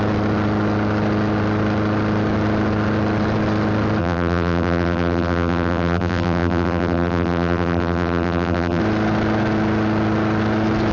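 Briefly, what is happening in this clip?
Racing engine heard from an onboard mic, loud and running at steady high revs.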